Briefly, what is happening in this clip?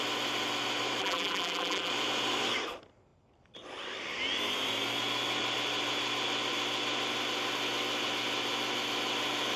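EGO cordless power head driving the Rotocut attachment's counter-rotating blades with a steady electric whine as they cut grass along the lawn edge, the blades freshly sharpened.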